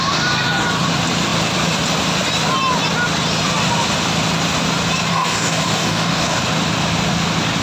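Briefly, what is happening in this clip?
Small sea waves breaking and washing up on a sandy beach, a steady surf hiss, with distant voices of people in the water calling out now and then. A low steady hum runs underneath.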